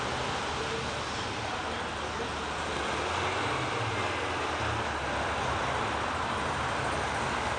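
Steady vehicle rumble under a constant even hiss, like road traffic, with no distinct events.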